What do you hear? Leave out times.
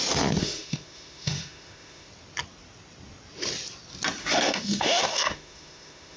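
Plastic fidget spinners being handled on a table.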